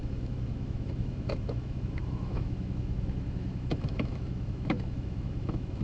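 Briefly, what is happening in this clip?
Low steady hum of a Mercedes CL600's twin-turbo V12 idling, heard from inside the cabin, with scattered light clicks as the sun visor and overhead console buttons are handled.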